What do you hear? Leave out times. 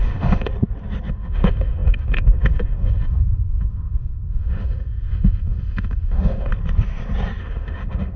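Strong wind buffeting the microphone as a steady low rumble.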